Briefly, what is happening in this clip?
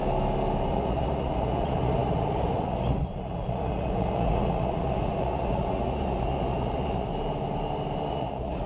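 John Deere 6200 tractor's diesel engine running steadily under way, heard from inside the cab.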